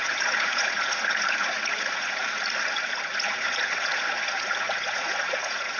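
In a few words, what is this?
running water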